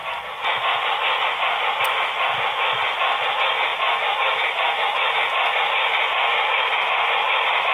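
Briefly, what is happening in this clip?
HO-scale model freight train rolling past on its track: a steady rattle of small metal wheels on the rails.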